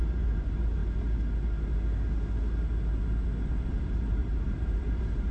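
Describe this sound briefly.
Airliner cabin noise in flight: a steady deep rumble of engines and rushing air, with a constant whine of several high steady tones over it.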